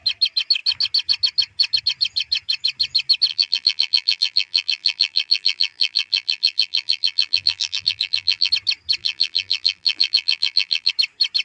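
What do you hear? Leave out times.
Kingfisher nestlings begging.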